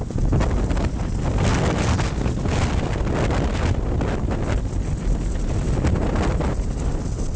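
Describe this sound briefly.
Heavy wind buffeting on the microphone of a camera riding on a moving trials motorcycle, with the bike's engine running underneath. The noise is steady and rough, without a clear engine note.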